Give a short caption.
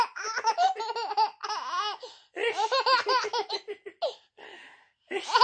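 A toddler laughing hard in repeated high-pitched bouts, with short breaks for breath between them.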